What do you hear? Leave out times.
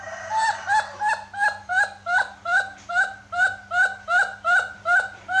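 Newborn baby monkey crying.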